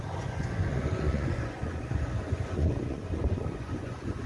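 Small open motorboat under way: its engine running steadily, with wind buffeting the microphone and water rushing along the hull. There are a few sharper gusts or bumps about three seconds in.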